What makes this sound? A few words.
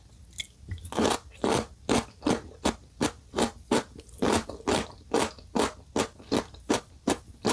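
chewing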